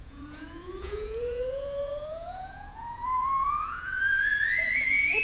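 Water-filled turkey baster blown as a slide whistle: one long whistle rising steadily from low to high pitch as the bulb pushes the water up and shrinks the air space, then wavering near the top toward the end.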